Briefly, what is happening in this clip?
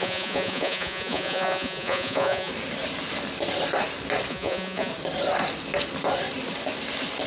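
Chopped onions sautéing in hot oil in a kadhai: a steady sizzle.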